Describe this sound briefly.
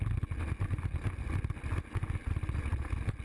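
Loud, steady, fluttering rumble of wind buffeting and handling noise on a handheld action camera's microphone as it is carried along at a walk or jog.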